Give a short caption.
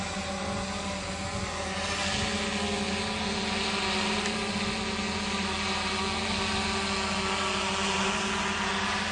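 Small quadcopter drone's propellers whining steadily in flight.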